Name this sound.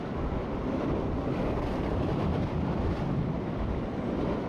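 waves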